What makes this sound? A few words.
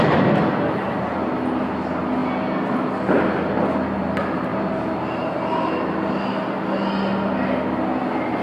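baseball bat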